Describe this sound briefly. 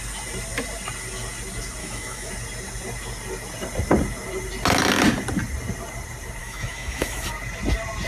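Mechanical timer dial of a Bosch Classixx WTL6003GB tumble dryer being turned by hand, ratcheting and clicking as it passes the drying-time settings.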